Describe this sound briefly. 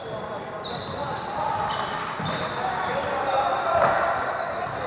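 Live basketball in a large echoing gym: a ball bouncing on the hardwood, short high squeaks, and the voices of players and spectators.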